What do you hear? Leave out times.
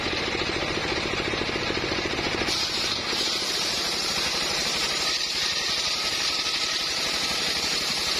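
Homemade circular sawmill running steadily.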